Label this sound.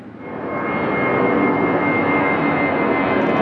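jet engine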